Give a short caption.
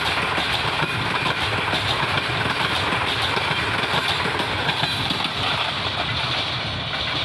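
Passenger express train passing close by.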